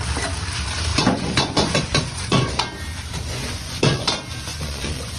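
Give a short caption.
Fried rice stir-fried in a hot carbon-steel wok: egg and rice sizzle in the oil while a metal ladle scrapes and knocks against the wok again and again. A steady low rumble from the gas wok burner runs underneath.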